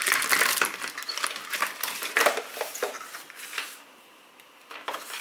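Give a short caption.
Unboxing: a cardboard box and its packaging handled on a wooden desk, with irregular clicks, knocks and rustling.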